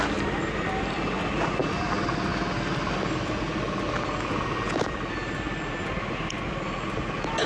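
Steady background noise with a few short, faint clicks.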